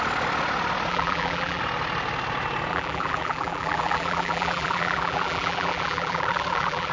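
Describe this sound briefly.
Brush Class 31 diesel-electric locomotive's English Electric V12 engine working under load as it hauls its train past.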